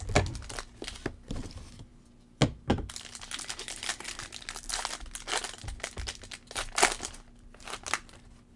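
A small cardboard trading-card box is torn open, with sharp snaps and rips, then the wrapped card pack inside crinkles and tears as it is ripped open. Near the end there are quieter rustles of card handling.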